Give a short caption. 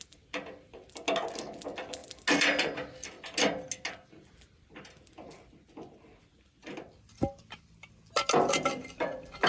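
Support jacks on a Wood-Mizer sawmill trailer frame being worked and cranked down to level the mill, with metal clicking and clanking in two spells.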